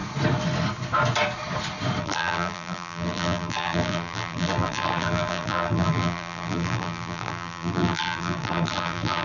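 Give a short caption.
A screwdriver driving the mounting screws of an oven bake element's metal plate into the oven's sheet-metal back wall: irregular metallic clicks, knocks and scrapes, with brief pauses between bursts.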